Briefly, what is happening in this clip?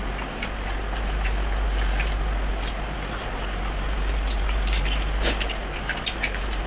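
Eating by hand: scattered sharp clicks and crackles as large curried shrimp are pulled apart and chewed, over a steady low hum.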